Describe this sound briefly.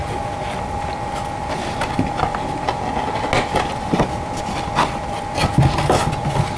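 Hands handling and pressing a glued cardstock box against a wooden tabletop: scattered light taps, clicks and paper rustles.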